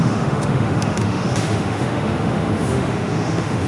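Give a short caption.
Steady outdoor background rumble and hiss.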